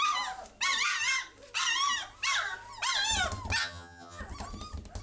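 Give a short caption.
A litter of three-week-old German Shorthaired Pointer puppies whining and yelping together, many high cries overlapping without a break.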